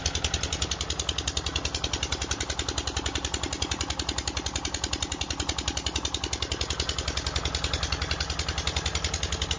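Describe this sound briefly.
Tractor engine running steadily under load, driving a water pump that feeds a rain-gun sprinkler: an even, rapid chugging that holds at one speed.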